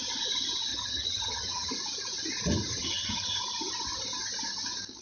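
Steady rushing hiss, like running water, with a single soft knock about two and a half seconds in.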